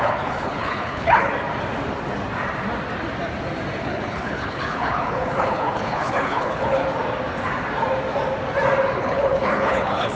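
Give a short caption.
Show dogs barking and yipping over steady crowd chatter.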